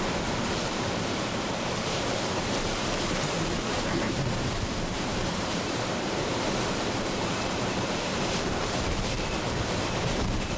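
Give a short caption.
Hurricane wind and rain making a loud, steady rush of noise, with the wind buffeting the microphone.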